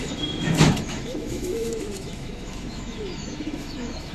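Domestic pigeons cooing, with repeated low warbling notes, and one short, loud rustle about a second in.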